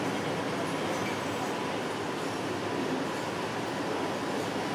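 Heritage passenger carriages rolling past on the rails, a steady, even rumble and rush of wheel and running noise.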